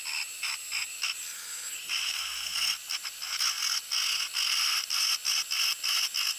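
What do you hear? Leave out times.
Tacklife cordless mini rotary tool running with a steady high whine while its bit grinds a resin earring bead back into a sphere.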